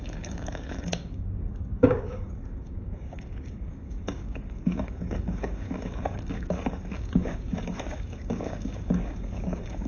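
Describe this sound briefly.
Steel spoon stirring thick gram-flour batter in a glass bowl.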